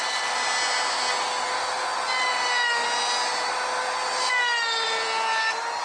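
Router fitted with a 3/16-inch roundover bit running, a steady high whine that drops in pitch and gets louder twice, around two and a half and four and a half seconds in, as the bit cuts the edges of the wooden base.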